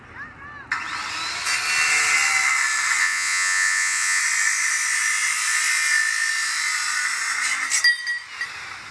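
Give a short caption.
Electric circular saw spinning up and cutting through galvanized steel pipe.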